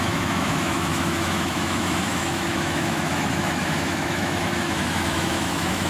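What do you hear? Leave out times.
Maxxi Bimo Evo Xtreme rice combine harvester running steadily as it cuts and threshes rice, its engine and threshing machinery making a constant, even hum.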